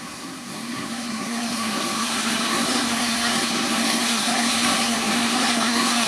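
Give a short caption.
Airbus A321neo's Pratt & Whitney geared turbofan engines running as the jet taxis.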